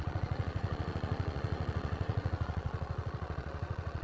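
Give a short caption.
Honda SES 125 Dylan scooter's single-cylinder four-stroke engine idling steadily.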